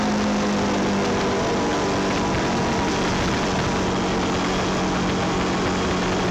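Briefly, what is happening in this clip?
Three-wheeler ATV engine running steadily under way, over a steady rushing noise.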